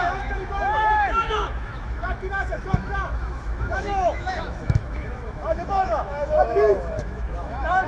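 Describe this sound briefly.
Footballers shouting and calling to one another across an outdoor pitch during play, raised voices coming in short overlapping calls.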